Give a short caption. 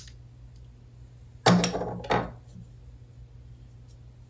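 LEGO plastic parts clicking and clattering as a mech is pieced together by hand.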